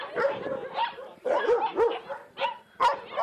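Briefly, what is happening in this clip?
Several dogs barking behind wire fences, many short barks overlapping on and off.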